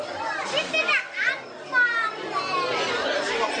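Children's voices: high-pitched talking and calling out, with general chatter around them in a large indoor room.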